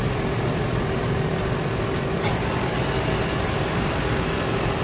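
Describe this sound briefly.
Steady drone of a Liebert precision cooling unit running, its airflow carrying a constant hum. A few brief clicks and taps come through it, from hands and tools working on contactor wiring in the open electrical panel.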